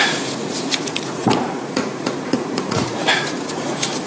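Light rustling with several small, sharp taps, the clearest about one and a half seconds in, from hands handling drawing materials.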